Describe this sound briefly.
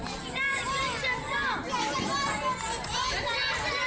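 A crowd of young children chattering and calling out all at once, many high voices overlapping without a break.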